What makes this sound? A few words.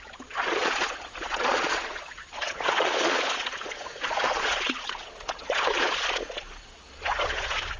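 water splashing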